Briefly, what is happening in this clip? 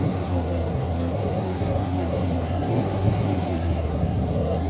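Andrea Moda S921 Formula 1 car's engine running just after start-up: a rough idle.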